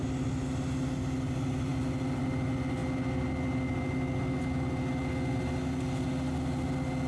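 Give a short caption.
EMD F40PH diesel-electric locomotive approaching with a steady, even-pitched diesel drone that grows gradually louder as it nears.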